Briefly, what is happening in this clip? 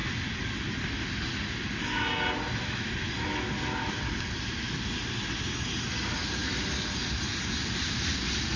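Freight train rolling past with a steady rumble and clickety-clack of its wheels on the rail joints.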